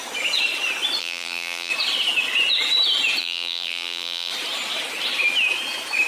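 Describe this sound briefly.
Birds chirping and twittering in many quick, short, high notes, over a steady soft hiss.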